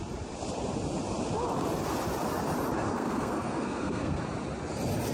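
Ocean surf washing on the beach, with wind buffeting the microphone.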